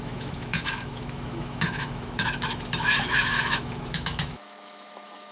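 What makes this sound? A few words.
knife chopping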